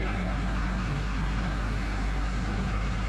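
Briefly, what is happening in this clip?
Compact tractor engine running at a steady, unchanging speed while its front loader works.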